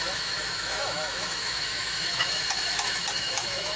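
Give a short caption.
Espresso machine steam wand hissing steadily.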